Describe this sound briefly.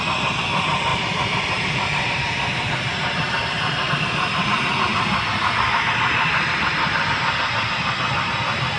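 HO scale model train running along its track: a steady hiss and rumble of the motor and wheels, with a whine that slowly rises and falls in pitch.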